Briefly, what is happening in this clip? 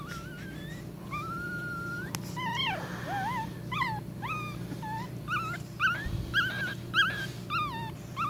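Newborn Pekingese puppies squeaking and whimpering in thin, high, gliding calls. A few long drawn-out calls come first.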